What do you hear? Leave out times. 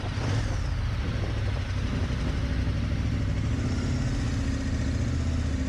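KTM 1190 Adventure's V-twin engine running at low road speed, heard from the bike itself, with small rises and falls in engine speed.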